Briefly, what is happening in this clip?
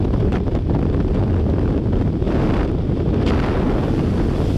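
Freefall airstream blasting over a skydiver-worn camera's microphone: a loud, steady low rush of wind noise.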